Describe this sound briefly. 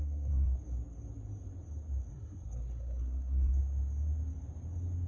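Low rumbling noise that swells and fades unevenly.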